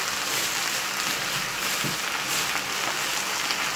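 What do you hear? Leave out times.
Beef and onions frying in a stainless steel pot, a steady sizzling hiss with a few faint ticks.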